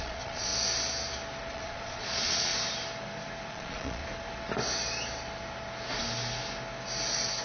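A person breathing slowly and evenly close to the microphone, with a soft hiss every second and a half to two seconds, some carrying a faint falling whistle. There is one small click about halfway through and a faint steady hum underneath.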